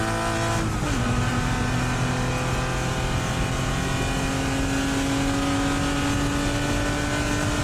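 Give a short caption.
Porsche Boxster race car's flat-six engine heard from inside the cockpit, pulling under full throttle in fifth gear with steadily rising revs.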